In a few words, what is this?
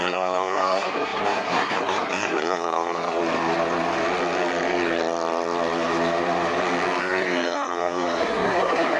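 motorcycle engine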